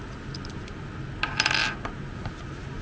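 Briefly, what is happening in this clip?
Small clicks and a brief scrape from handling a USB soldering iron's little metal tip, as the tip is pulled off and a spare is taken from a small plastic bag.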